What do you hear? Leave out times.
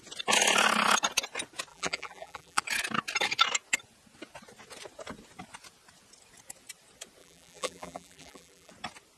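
Steel gears and shafts being handled and worked on a bench: scattered metal clinks and scrapes.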